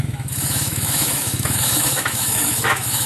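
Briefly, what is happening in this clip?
An engine idling steadily with a fast, even low pulse.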